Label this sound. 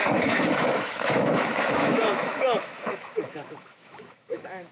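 splash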